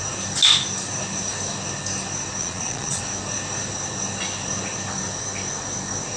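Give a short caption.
A steady high-pitched whine and a low hum in the background, broken by a few short clicks and knocks of eating by hand from a metal bowl.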